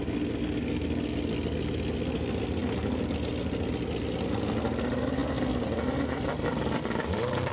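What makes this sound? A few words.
motorcycle engine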